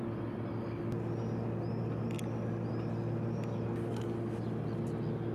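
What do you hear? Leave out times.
Steady low machinery hum with a fixed pitch that does not rise or fall.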